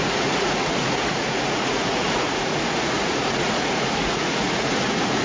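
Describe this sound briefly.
Torrential rain pouring down steadily, a dense even downpour onto flooded streets and rooftops.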